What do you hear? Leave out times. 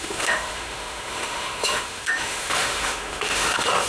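Meat being stirred in a hot metal pot with a metal ladle.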